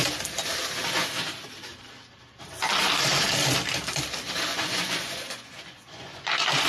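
Quarters clattering and cascading off the front of a coin pusher machine's playfield, in three loud bursts about three and a half seconds apart as the pusher shelf cycles, with lighter coin clinks in between.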